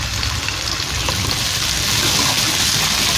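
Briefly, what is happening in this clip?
Tomato slices, garlic and onion sizzling in hot oil in a nonstick wok while being stirred with a plastic spatula.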